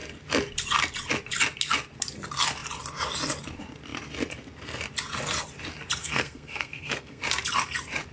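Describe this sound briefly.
Close-miked mouth sounds of a person biting and chewing pieces of a green translucent jelly sweet: a dense run of quick clicks.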